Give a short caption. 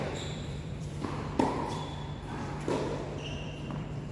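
Tennis ball struck back and forth by racquets in a doubles rally.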